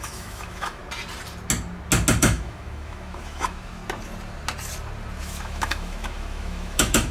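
Metal spoon scraping processed cheese spread out of a plastic tub and knocking against the tub and the rim of a stainless steel pot: scattered clicks, with a quick run of taps about one and a half seconds in and another near the end.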